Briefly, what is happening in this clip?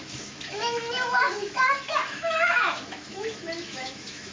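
Bathroom sink tap running steadily while a toddler's hands are washed under it.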